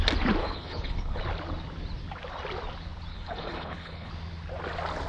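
Legs wading through shallow river water, a splashing swish with each step, over a low rumble of wind on the microphone.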